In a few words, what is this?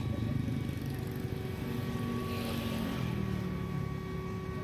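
engine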